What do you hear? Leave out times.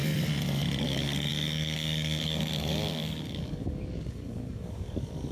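Small single-cylinder four-stroke dirt bike engine running and revving, its pitch rising and falling as the throttle opens and closes.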